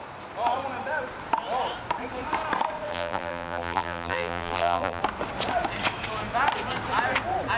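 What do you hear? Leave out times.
Voices of players and onlookers talking and calling out, with irregular sharp smacks of a small rubber handball struck by hand and rebounding off the wall during one-wall handball play.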